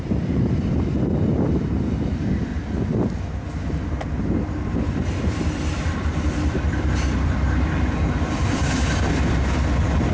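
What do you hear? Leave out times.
A diesel-hauled freight train approaches and passes.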